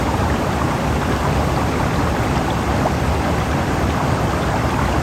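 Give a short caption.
Steady, even rushing of water.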